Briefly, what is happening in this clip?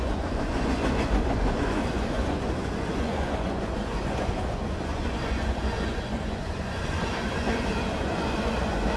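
Freight train's covered hopper cars rolling past close by: a steady rumble of steel wheels on rail with the clickety-clack of the trucks over the rail joints.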